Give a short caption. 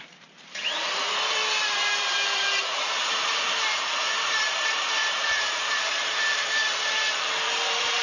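Die grinder with a flame-shaped burr running steadily and grinding into wood, a high whine.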